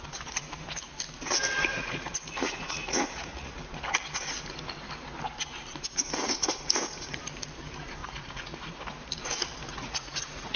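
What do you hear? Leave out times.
Close-miked mouth sounds of someone eating braised noodles: wet chewing, slurping and sticky lip smacks, many short clicks throughout. A faint steady low hum runs underneath.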